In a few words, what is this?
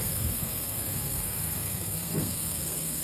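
injection moulding machine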